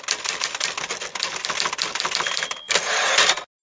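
Typewriter keys clacking in an irregular run of sharp strikes for nearly three seconds, then a brief ring and a short sliding rush that stops abruptly about half a second before the end.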